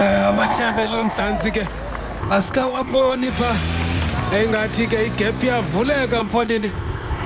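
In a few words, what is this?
speech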